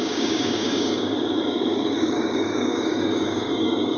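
Steady cabin noise of an airliner descending on approach with its landing gear down. A steady high whine joins the noise about a second in.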